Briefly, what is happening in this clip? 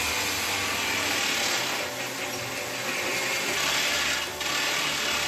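Resemin Raptor 55 long-hole drill rig's hydraulic rock drill drilling into rock with a 64 mm bit: a loud, steady grinding clatter over rapid low pounding.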